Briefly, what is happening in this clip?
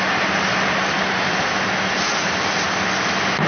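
Distant fireworks display: shells bursting in quick clusters of three or four sharp bangs.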